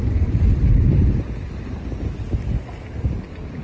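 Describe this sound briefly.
Snowy city street ambience: traffic noise and low wind buffeting on the microphone.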